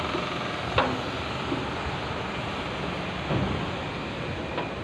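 Steady drone of factory machinery, with a few sharp knocks of footsteps on steel stairs, the loudest about a second in.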